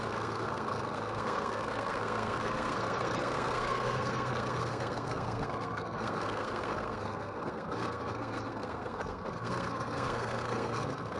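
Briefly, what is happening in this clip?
KTM 1050 V-twin motorcycle engine running at steady revs on the move, over a constant rush of wind.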